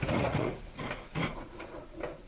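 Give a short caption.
Scattered light knocks and clicks of items being handled on a tabletop.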